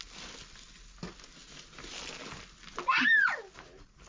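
A puppy gives one short, high whine about three seconds in that rises and then falls in pitch, over soft rustling and handling noises.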